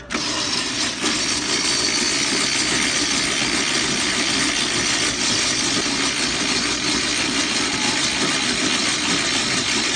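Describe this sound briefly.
A few sharp knocks and clatters.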